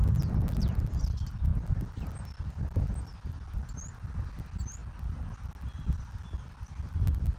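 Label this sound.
wind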